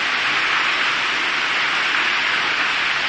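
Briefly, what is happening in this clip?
Heavy rain pouring down: a steady, loud hiss of water.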